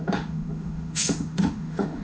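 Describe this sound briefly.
Cap levered off a glass beer bottle with a metal bottle opener.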